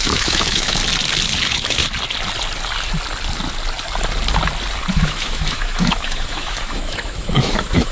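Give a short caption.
Water from a garden hose pouring into a muddy pig wallow, with pigs sloshing through the mud and giving short grunts now and then.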